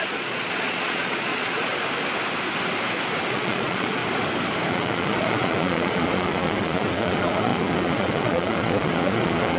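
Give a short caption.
Steady rushing of a muddy flash flood in a wadi, the torrent pouring through its channel and churning around a small bridge. The sound changes character a couple of times.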